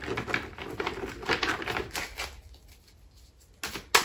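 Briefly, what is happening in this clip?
A deck of tarot cards being shuffled by hand.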